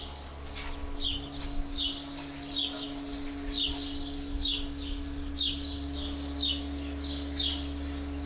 merscheid, barn yard
On a barn yard near a bigger cow shed. The sound of a generator, the moving animals in the shed, swallows flying around and a plane passing the sky.
Merscheid, Scheune
An einer Scheune in der Nähe einer größeren Kuhherde. Das Geräusch von einem Generator, die sich bewegenden Tiere in der Herde, Schwalben fliegen umher und ein Flugzeug überquert den Himmel.
Merscheid, basse-cour
Dans une basse-cour, à proximité d’une étable à vaches. Le bruit d’un générateur, les animaux qui bougent dans l’étable, des hirondelles qui volent un peu partout et un avion qui traverse le ciel.
Project - Klangraum Our - topographic field recordings, sound objects and social ambiences
Merscheid (Puetscheid), Luxembourg